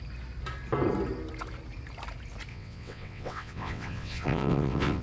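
Water dribbling and sloshing as halved green papayas are rinsed in a metal basin of water and lifted out dripping, with small knocks on metal and a louder splash near the end.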